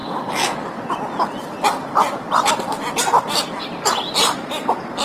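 Cattle egrets calling: many short calls in quick, irregular succession over a steady background hiss.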